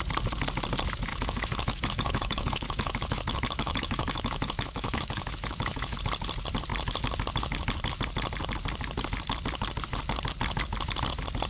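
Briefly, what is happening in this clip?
Small electric motor spinning a miniature concrete-mixer drum full of wet concrete, running steadily with a fast, even rattle.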